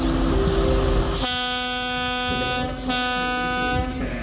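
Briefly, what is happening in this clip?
Alstom AD24C diesel-electric locomotive running its diesel engine at low speed as it draws a passenger train into a station.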